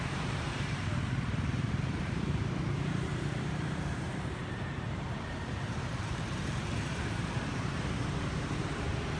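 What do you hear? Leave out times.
Steady roadway traffic: a dense stream of motorbikes, cars and trucks, including a container semi-truck, running past with a continuous engine and tyre rumble.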